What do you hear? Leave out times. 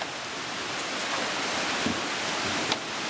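Water rushing and splashing through a turning wooden water wheel, a steady rush with a few dull thuds as paddles dip in.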